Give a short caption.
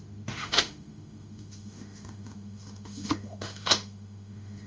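Stiff postcards being slid past each other and flipped in the hands.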